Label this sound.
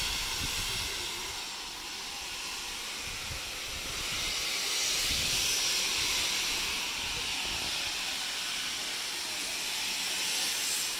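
steam locomotive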